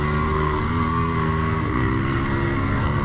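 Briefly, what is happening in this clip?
Dirt bike engine running under way, its pitch rising and falling again and again as the throttle is opened and eased off.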